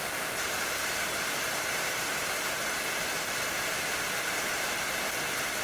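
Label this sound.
train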